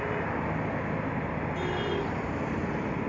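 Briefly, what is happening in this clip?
Steady rumble of road traffic.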